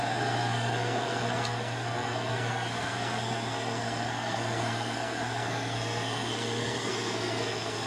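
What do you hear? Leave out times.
Heavy diesel trucks, among them a Hino, driving uphill past at close range: a steady deep engine drone.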